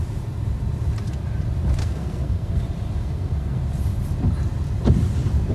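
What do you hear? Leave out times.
Low, steady rumble inside a slowly moving car's cabin: engine and tyre noise, with a few faint ticks.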